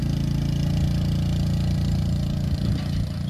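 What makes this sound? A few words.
vehicle engine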